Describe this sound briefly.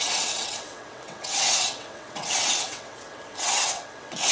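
Tape runner laying double-sided adhesive on paper.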